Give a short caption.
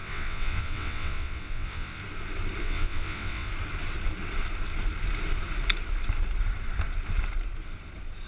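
Wind buffeting a helmet-mounted camera during a fast mountain-bike descent, with the rumble and rattle of the bike's tyres on dry dirt and gravel. A few sharp knocks from the bike over bumps.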